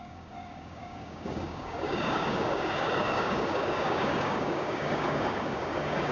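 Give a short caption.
A Japanese level-crossing bell rings.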